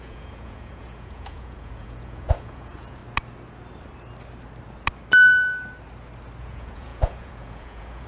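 A few sharp clicks, then a single clear metallic ding about halfway through that rings out and dies away over about half a second.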